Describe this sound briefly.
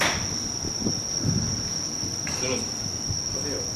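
A steady, high-pitched chorus of crickets chirring without a break.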